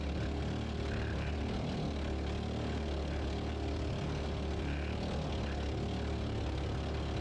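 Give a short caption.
A small racing outrigger boat's engine running steadily at speed, loud and unbroken, with no change in pitch.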